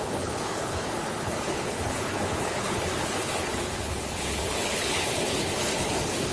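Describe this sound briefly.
Ocean surf breaking and washing up a sandy beach.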